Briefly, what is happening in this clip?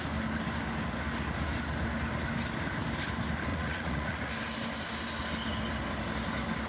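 A long freight train rolling across a steel railway bridge: a steady rumble of locomotives and wagons with a constant low engine drone.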